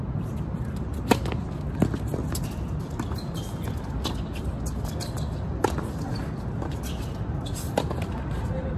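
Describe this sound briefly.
Tennis balls struck by racquets and bouncing on a hard court: scattered sharp pops in short clusters over several points, with a steady low background rumble.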